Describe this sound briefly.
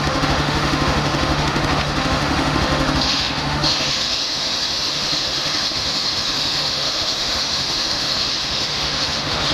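Single-cylinder diesel engine running steadily, belt-driving a homemade circular table saw.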